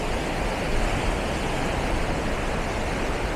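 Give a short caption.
Small surf breaking and washing up a sandy beach, a steady rushing, with low rumbles of wind on the microphone.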